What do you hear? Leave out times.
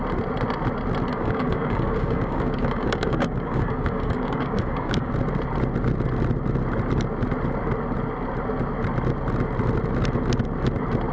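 Steady wind rush on the microphone and tyre noise of a bicycle rolling on asphalt, with scattered small clicks.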